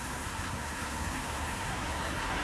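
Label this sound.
ambient noise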